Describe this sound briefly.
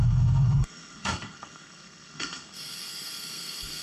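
Ford Mustang engine running as the car rolls up and idles.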